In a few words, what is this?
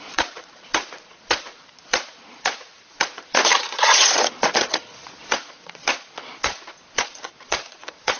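hammer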